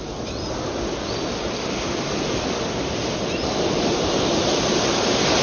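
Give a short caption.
Ocean surf washing up on a beach, a steady rush that grows gradually louder.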